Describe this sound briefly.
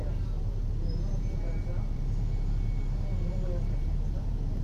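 Inside an Alexander Dennis Enviro500 double-decker bus on the move.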